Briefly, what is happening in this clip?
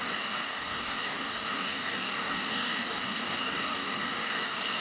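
A passenger train rolling past on the tracks: a steady rush of wheel and rail noise with several held high whining tones, slowly getting louder.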